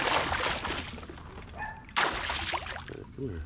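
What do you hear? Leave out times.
A hooked fish splashing and thrashing at the water's surface beside a kayak, in several irregular bursts, with a few dull thumps in between.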